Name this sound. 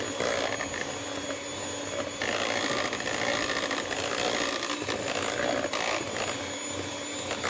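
hand mixer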